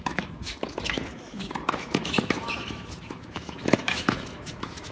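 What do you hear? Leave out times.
Tennis balls struck by rackets in a quick doubles exchange: a run of sharp pops at uneven intervals, with shuffling footsteps on the hard court between shots.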